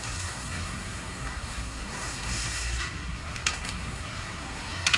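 Skateboard wheels rolling on rough concrete, a steady gritty rumble, with a sharp click about two-thirds of the way through and a few more clicks near the end.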